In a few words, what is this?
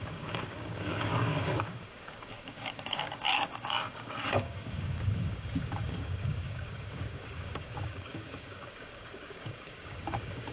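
fly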